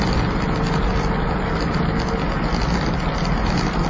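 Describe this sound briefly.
Plymouth Volaré's slant-six engine running steadily while the car cruises, with a constant low drone under road and wind noise.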